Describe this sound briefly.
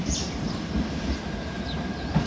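Small birds chirping again and again over the faint low rumble of a distant electric train, which grows slowly louder.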